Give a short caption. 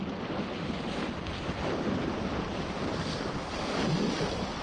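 Wind buffeting the microphone over water rushing and splashing beneath a kite foil board, rising and falling in uneven surges.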